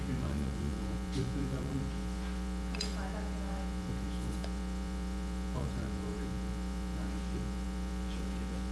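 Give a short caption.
Steady electrical mains hum through the recording.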